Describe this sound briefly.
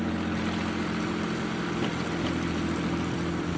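Rolls-Royce Merlin V12 aero engines with propellers idling steadily.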